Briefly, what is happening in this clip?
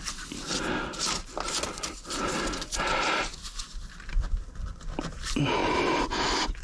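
A person breathing hard in uneven breaths while straining at awkward work, with scattered light clicks and knocks of hand tools.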